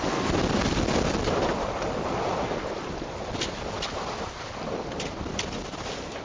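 Wind buffeting the microphone and waves washing against a sailboat's hull while under sail in choppy water, with four sharp ticks in the second half.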